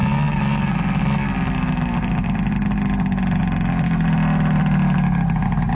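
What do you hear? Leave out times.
Arctic Cat snowmobile engines running on a truck-bed deck, revving up and down in repeated swells as the sleds are maneuvered, over a steady low engine drone.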